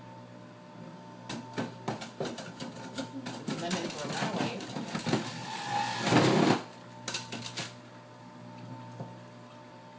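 Handling noise at a kitchen counter: a run of crackles and clatters that thickens over several seconds and peaks in a loud rustling burst about six seconds in, with a few more clicks just after. A faint steady hum sits underneath.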